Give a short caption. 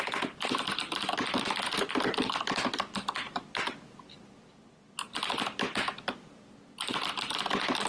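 Computer keyboard typing in three quick runs of keystrokes separated by short pauses.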